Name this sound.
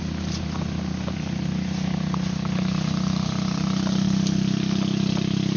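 vehicle engine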